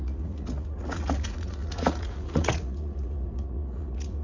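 Small shiny snack wrapper crinkling as a toddler handles it, with a few sharp clicks.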